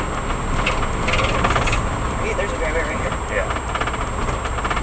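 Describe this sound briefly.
Fire-department vehicle driving on a gravel road: a steady low rumble of engine and tyres, with short bursts of rapid rattling and clinking a few times.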